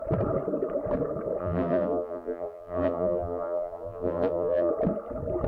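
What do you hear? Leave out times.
Muffled underwater sound heard through a camera's waterproof housing.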